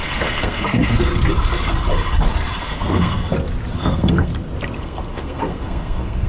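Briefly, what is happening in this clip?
Small waves lapping against an aluminium boat hull, with wind on the microphone. A spinning reel is wound in during the retrieve, and there are a few light knocks against the boat.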